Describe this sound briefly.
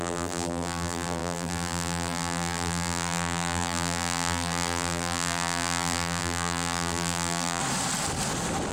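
Steady, loud wind noise buffeting the microphone of a camera on a bicycle descending a mountain road at speed.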